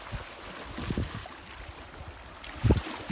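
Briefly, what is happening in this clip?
Small waves washing and splashing against a rocky shore, a steady rushing wash.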